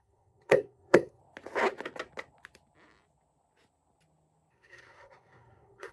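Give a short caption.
Slime-filled rubber balloon being handled and opened.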